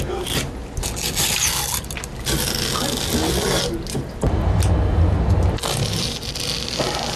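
Knife blade scraping and cutting along a freshly killed eel on a wet wooden cutting board, a series of short scrapes as the fish is filleted.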